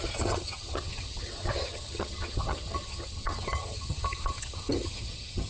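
Close-up eating sounds: wet chewing, lip smacks and slurping of braised pork ribs and their side, with many quick clicks and light taps of wooden chopsticks against the plate.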